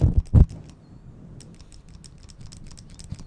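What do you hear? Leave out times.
Manual hand hair clippers worked close against a fur-covered microphone: bursts of rapid clicking snips, with low rubbing on the furry cover in the louder bursts and short pauses between them.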